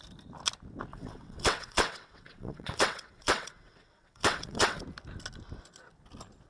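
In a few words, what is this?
revolver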